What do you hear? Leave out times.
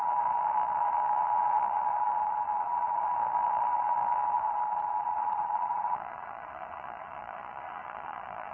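Emergency Alert System test over AM radio, heard through a Sangean portable radio's speaker.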